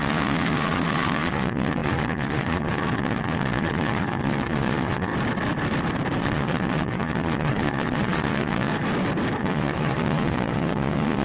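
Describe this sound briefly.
Supermoto motorcycle engine running at speed on the road, largely buried under steady wind rush on the on-board microphone.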